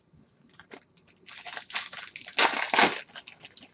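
Foil wrapper of a hockey card pack crinkling as it is torn open. The crinkling is loudest from about one and a half to three seconds in, with scattered small crackles before and after.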